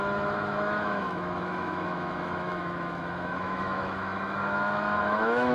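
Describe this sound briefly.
Snowmobile engine heard from on board, running at a steady pitch through deep powder.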